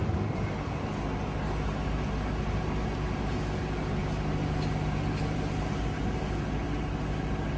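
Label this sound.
boat engine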